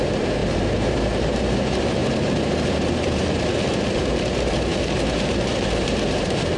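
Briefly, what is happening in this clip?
Rain falling on a car's roof and windshield, mixed with the car's engine and tyre noise on a wet road, heard from inside the cabin. The noise is loud and steady throughout.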